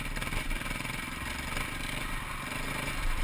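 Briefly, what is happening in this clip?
KTM dirt bike's engine running as it is ridden along a rough trail, heard from the rider's helmet, its note swelling and easing a little with the throttle.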